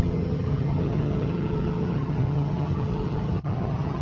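John Deere crawler dozer's diesel engine running steadily, heard from inside its enclosed cab as a constant low rumble. The sound breaks off for an instant about three and a half seconds in, then carries on.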